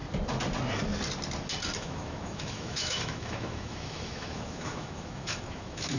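Scattered light clicks, taps and rustling from hand work measuring and fitting an exhaust pipe along a motorcycle frame, with a short low sound near the end.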